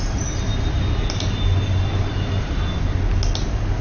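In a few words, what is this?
computer mouse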